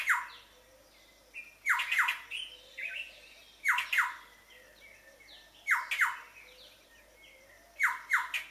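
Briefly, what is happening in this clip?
Morning chorus of several birds chirping and calling.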